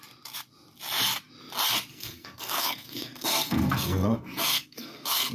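An emery board rasping against the cut edge of an XPS foam disc in irregular strokes, about one or two a second, rounding it into a smoother circle. Around three and a half seconds in, a short low voice sound is heard under the strokes.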